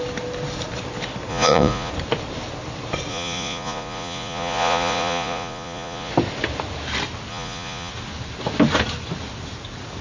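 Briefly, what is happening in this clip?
Kitchenware being handled: scattered knocks and clinks of metal bowls, pans and utensils, several of them ringing briefly.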